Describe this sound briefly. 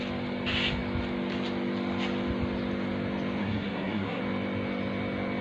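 A steady machine hum.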